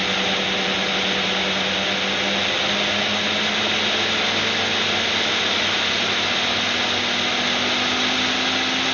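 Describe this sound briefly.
Hoover Galaxy 1100SE cylinder vacuum cleaner's 1100-watt suction motor running with no hose fitted, after being switched on just before.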